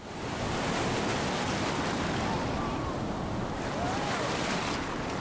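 A rushing, surf-like noise swells in over the first second, rises again and drops off suddenly about five seconds in. Faint gliding whistles sound in the middle.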